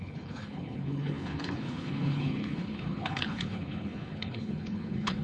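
Scattered small plastic clicks and taps as the plastic end cap and gear parts of an HP 36A toner cartridge are handled and pressed into place, a few of them in the second half. A steady low hum runs underneath.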